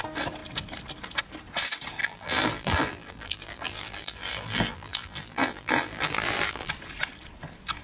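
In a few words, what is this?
slurping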